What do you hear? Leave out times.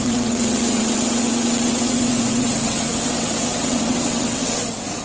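Concrete block-making machine running with a loud, steady hum.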